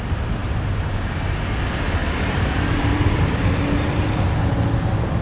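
Steady low rumble of road traffic, with a sharp click right at the start and a faint hum passing through the middle.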